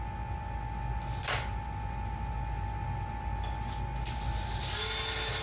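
Cordless drill running with a steady whine as a small bit drills a pilot hole through the Jeep Cherokee's sheet-metal hood. There is a sharp click about one and a half seconds in, and about five seconds in the sound turns louder and harsher.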